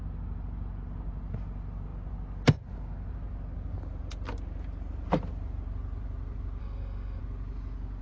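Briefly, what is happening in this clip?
Nissan Elgrand's ZD30DD 3.0-litre diesel idling steadily, heard from inside the van as a low rumble and hum. It is broken by a few sharp clicks of cabinet doors or latches.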